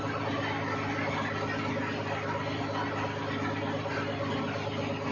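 River ferry's engine running steadily at a constant pitch, under a steady hiss of wind and water.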